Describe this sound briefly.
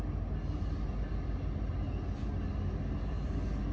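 Diesel train locomotive running steadily nearby.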